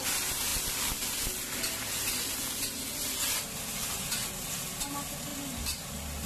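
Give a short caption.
Cauliflower and bell peppers sizzling in hot oil in a hammered wok, a metal spatula scraping and clinking against the pan as they are stir-fried.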